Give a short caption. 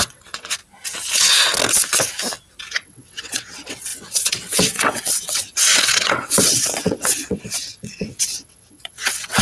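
Pages of a thick picture book being flipped quickly by hand: a run of short paper swishes and rustles with brief pauses between.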